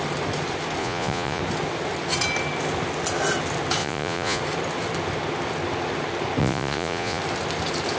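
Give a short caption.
Surmai (king mackerel) fish pieces shallow-frying in hot mustard oil in a kadai: a steady sizzle with scattered sharp crackles.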